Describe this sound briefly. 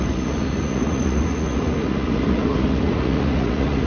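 Train hauled by two DSB Siemens Vectron electric locomotives with six Intercity coaches rolling past, running into the station.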